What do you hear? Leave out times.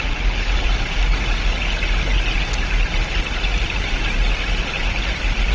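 Steady rush of flowing river water, heard underwater through a submerged camera's housing, with a low rumble beneath it.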